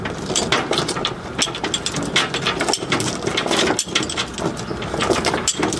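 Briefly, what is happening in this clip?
Steel transport chains clanking and rattling as a ratchet chain binder is worked loose to unchain a tractor on a trailer deck: a steady stream of irregular metal clinks and clanks.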